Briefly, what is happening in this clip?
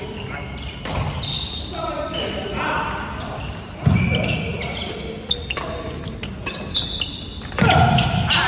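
Badminton doubles rally on a wooden sports-hall court: sharp racket hits on the shuttlecock, shoes squeaking and stepping on the floor, all echoing in the large hall, with voices in the background.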